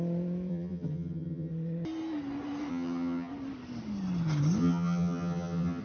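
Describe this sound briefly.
Rally cars at full throttle on a tarmac special stage. The engine note climbs in pitch and drops back at each gearchange, several times over, as cars pass one after another.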